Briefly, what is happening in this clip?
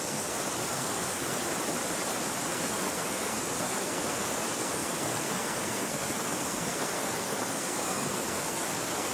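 Steady rush of river water running over a shallow, rocky riffle, heard close by.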